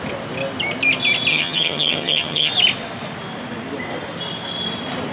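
A bird calling a quick run of about eight sharp, high chirps, roughly four a second, lasting about two seconds, over a steady low outdoor murmur of background voices.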